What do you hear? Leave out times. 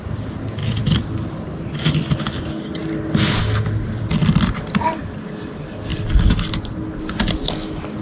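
Knife cutting along a lingcod's backbone and rib bones while filleting, with irregular short crunches and scrapes as the blade works over the bones. A faint steady low hum lies underneath.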